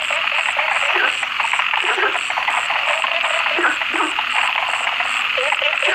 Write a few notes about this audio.
Ecological pool, Various types of frogs, Frogs chirping, Zoom H2n MS+XY